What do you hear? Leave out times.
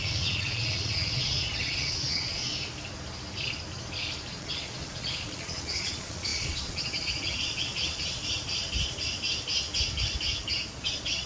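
Outdoor background of insects and birds chirping rapidly and continuously, with a low steady hum underneath for the first two-thirds or so.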